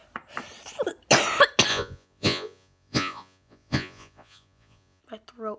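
A person coughing, about five short coughs spread over a few seconds, the loudest pair about one and a half seconds in. He has a snuffy nose and might be getting a little sick.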